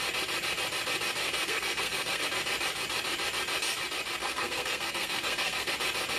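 Spirit box, a radio scanning rapidly through stations, playing through a small external speaker: a loud hiss of static chopped evenly many times a second.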